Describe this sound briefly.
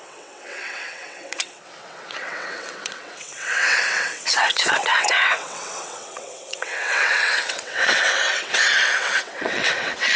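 A woman whispering in short breathy phrases, too soft for the words to be made out.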